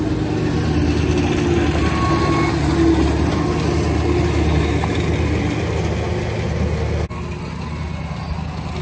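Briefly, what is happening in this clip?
Engine of a skid-steer loader fitted with a rotary broom attachment, running steadily as it works.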